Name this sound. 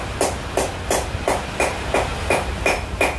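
hammer on anvil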